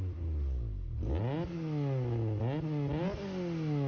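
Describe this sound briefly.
Honda Civic's B16 inline-four running through a new 2.5-inch exhaust with a 200-cell cat and twin-loop muffler, heard at the tailpipe.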